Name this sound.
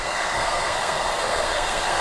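hair dryer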